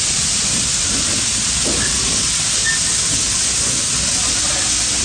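1922 Vulcan 2-4-0 tank locomotive hissing steam loudly and steadily as it pulls the train, over the low rumble of the coaches rolling on the narrow-gauge track.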